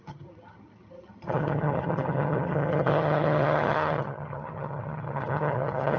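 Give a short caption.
Twin-tub washing machine's wash motor and pulsator drive running in repeated bursts of hum and mechanical noise that stop and start again as the wash cycle reverses. The pulsator turns weakly enough to be held by hand, which points to either a worn, wobbling gearbox or a worn drive belt.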